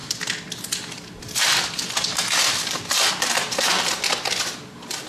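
A football card pack's wrapper being torn open and crinkled by hand, in a run of crackling tears loudest between about one and a half and four seconds in.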